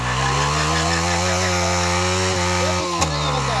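Yamaha R15's single-cylinder four-stroke engine held at high revs during a burnout, spinning the rear tyre in place. The engine note stays steady and dips slightly about three seconds in.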